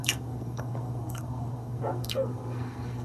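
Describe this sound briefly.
Lip smacks and small wet mouth clicks of a cigar smoker puffing and tasting the smoke, about ten spread unevenly, over a steady low hum.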